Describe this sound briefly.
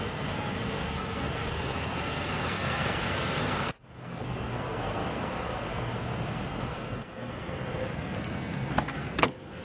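Door of a 1994 Buick Roadmaster Estate Wagon.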